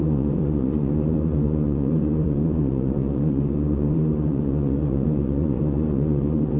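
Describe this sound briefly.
Steady cabin noise of an Airbus A320 airliner in cruise, heard from a window seat: an even, deep rumble of the engines and rushing air.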